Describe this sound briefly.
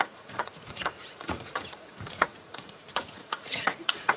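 Table tennis ball ticking off the bats and the table in a rally: a quick, irregular run of sharp ticks over faint hall background.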